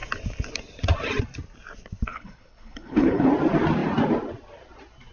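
Handling noise from a laptop being picked up and carried: scattered knocks and clicks, then a louder rustling scrape lasting about a second and a half.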